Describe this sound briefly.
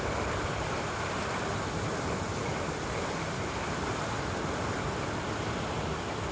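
Storm wind with heavy driving rain: a steady, dense rushing hiss, fierce as a high-pressure cleaner, with a low unsteady rumble beneath it.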